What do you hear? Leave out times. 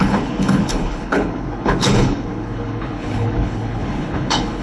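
Stainless round doorknob being pushed and worked onto a knob lock's spindle: scattered light metal clicks and rattles.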